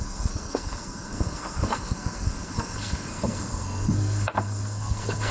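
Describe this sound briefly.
Wooden boards being set down and shifted into place on a car's sleeping platform: a string of irregular knocks and taps, a few of them loud, over a steady high-pitched chirring of insects.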